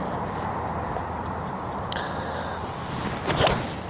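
Five iron swung through and striking a golf ball: a short swish, then a single sharp crack of impact near the end.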